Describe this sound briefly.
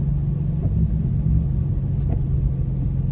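Car engine and road noise heard inside the cabin while driving.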